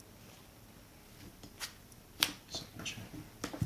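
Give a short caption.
Trading cards being handled on a playmat.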